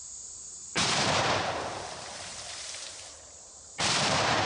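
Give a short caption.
Five 12-gauge shotgun blasts, 3.5-inch shells loaded with BB shot, at uneven intervals.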